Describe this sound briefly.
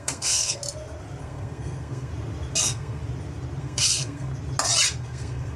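A metal spatula scraping and stirring cooked rice against a pan, in about five separate scrapes, over a steady low hum.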